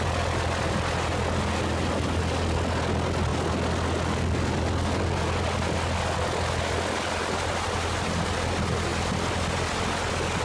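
Homemade valveless U-tube pulse jet engine running steadily at full blast: a loud, unbroken low buzz under a harsh rushing noise, with no change in pace.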